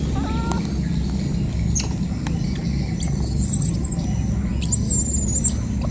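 Baby monkeys making short squeaky calls, with two higher, longer calls in the middle, over a steady low rumble.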